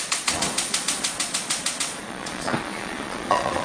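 Gas hob's spark igniter clicking rapidly, about eight clicks a second, for two seconds until the burner lights. Two short knocks follow.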